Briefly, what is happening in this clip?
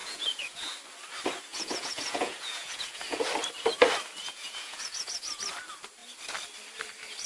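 Wild birds singing and calling, with quick repeated high chirps and rising-and-falling whistles. A steady high note is held through much of the later part.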